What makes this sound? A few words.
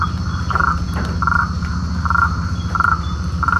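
frog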